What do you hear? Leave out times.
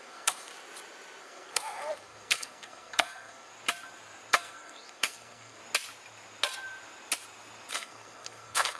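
A hand tool striking again and again.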